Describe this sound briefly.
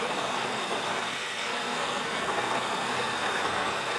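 Hose-fed MAPP gas torch.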